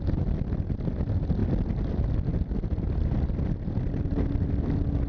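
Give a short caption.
Ford Pinto race car's engine running hard at steady high revs.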